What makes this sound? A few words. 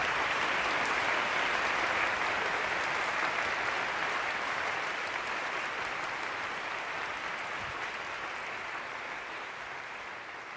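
audience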